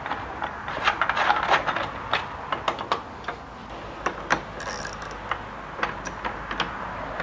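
Metal soundbar mounting brackets being loosened, slid and adjusted by hand: irregular small clicks and ticks, with a spell of light scraping about half a second in.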